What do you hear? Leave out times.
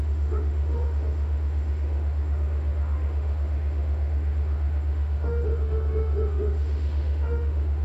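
Diesel locomotive engine idling with a steady low drone.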